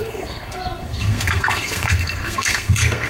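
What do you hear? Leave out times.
Raw chicken pieces being washed by hand in a steel bowl of water: irregular splashing and sloshing as the hand works the meat.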